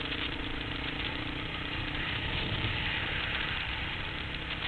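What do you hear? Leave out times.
Honda dirt bike engine running at a steady, fairly even pitch while riding a dirt trail, faint and muffled, with wind hiss and small rattles over the camera microphone.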